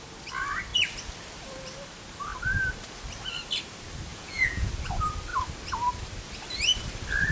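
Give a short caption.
Pied butcherbird singing: a string of short, clear fluting notes and pitch glides, spaced irregularly.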